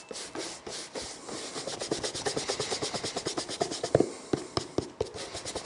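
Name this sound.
shoe brush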